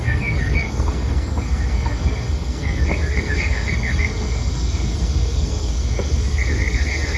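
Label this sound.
bird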